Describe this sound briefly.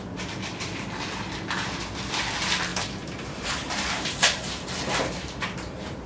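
Cat held with an anaesthetic induction mask over its face.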